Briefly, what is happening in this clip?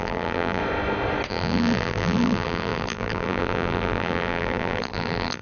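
Low steady hum with hiss, broken by about six sharp clicks.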